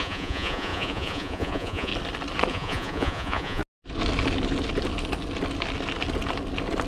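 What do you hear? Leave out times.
Riding noise from a bicycle on the move.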